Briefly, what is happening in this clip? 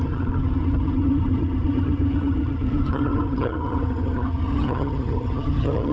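Mazdaspeed 3's turbocharged 2.3-litre four-cylinder breathing through a catted downpipe and a non-resonated Magnaflow cat-back exhaust, idling steadily.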